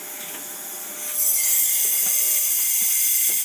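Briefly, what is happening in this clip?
Heat-transfer pail labelling machine cycling.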